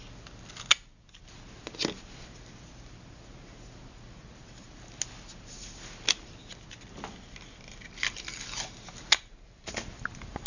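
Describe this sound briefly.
Adhesive medical tape pulled from a plastic dispenser and torn off, with scattered short clicks and crinkles as the tape and bandage are handled.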